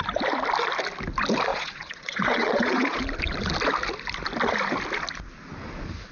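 Kayak paddle strokes in lake water, a swishing splash about every second, dying away near the end.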